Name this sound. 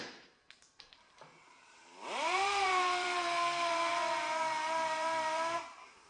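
air sander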